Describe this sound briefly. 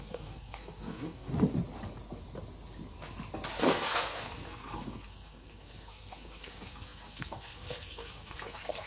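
Steady, high-pitched drone of a tropical insect chorus, with faint voices and a few soft knocks underneath.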